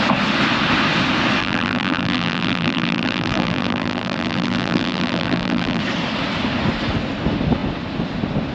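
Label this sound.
steam train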